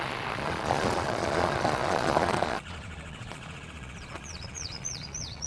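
Steady rushing vehicle noise that cuts off abruptly about two and a half seconds in, leaving quieter outdoor background. Near the end a bird sings a quick run of about seven down-slurred high chirps.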